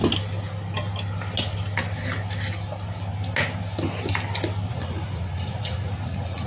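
Small clicks and taps of hands handling an RCA jack plate and audio cable wires, scattered through the stretch with the sharpest click just past halfway. A low steady hum sits underneath.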